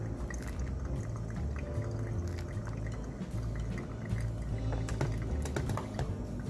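Hot water poured in a thin stream from a kettle onto coffee grounds in a paper-filtered dripper, hand-drip brewing. The pour stops partway through and the coffee keeps dripping into the glass server below. A few light clicks come about three-quarters of the way in.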